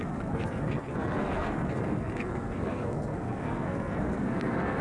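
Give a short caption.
Wind buffeting the microphone of a small camera riding on a light model thermal glider in flight, a loud, steady rush of air noise.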